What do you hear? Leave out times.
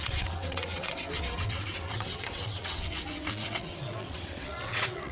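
Toothbrush bristles scrubbing back and forth over a wet, scale-crusted motorcycle engine casing in rapid strokes, working off stubborn crust loosened by a chemical remover.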